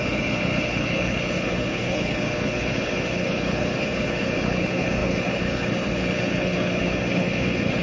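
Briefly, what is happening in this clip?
Steady mechanical drone of a running motor, a constant hum with several fixed tones and no change in speed.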